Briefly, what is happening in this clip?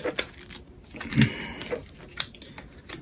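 Plastic joints and parts of a Transformers Kingdom Tigatron action figure clicking and knocking as it is twisted and folded by hand during its transformation. The clicks come irregularly.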